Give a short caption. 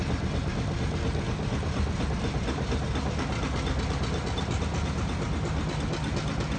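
Large Fairbanks-Morse two-cylinder stationary engine running steadily at a slow idle, its flywheel turning.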